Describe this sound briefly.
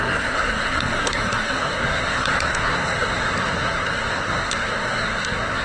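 Wind rushing over a helmet camera's microphone and tyre noise from a Yamaha WR125X motorcycle with its 125 cc single-cylinder engine, riding on a wet road.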